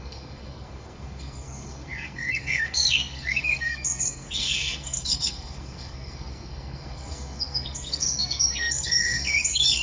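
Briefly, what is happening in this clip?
Songbirds chirping in scattered bouts.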